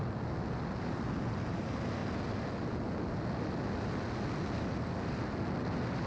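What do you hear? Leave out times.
Ducted 4-inch drone's motors and propellers running in flight, a loud rushing drone noise with wind on the microphone.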